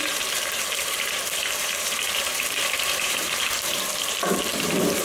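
Chopped tomatoes, onions and tomato paste sizzling and crackling steadily in hot oil in a pot. A wooden spoon stirs the pan about four seconds in.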